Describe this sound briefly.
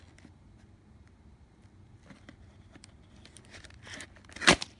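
Cardboard product box being handled and opened.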